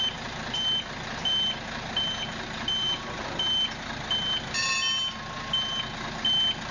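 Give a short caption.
Rittnerbahn electric railcar at a station platform.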